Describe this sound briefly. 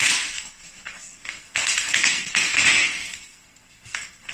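A large cardboard shipping box being opened by hand: irregular bursts of tearing, scraping and rustling from packing tape and cardboard flaps.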